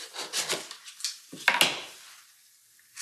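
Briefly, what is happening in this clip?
Soft handling sounds of a cardboard gift box being opened and a leather long wallet lifted out of it: a few brief rustles and scrapes.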